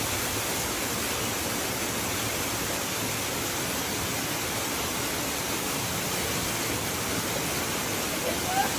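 Waterfall cascading over rocks: a steady, unbroken rush of water.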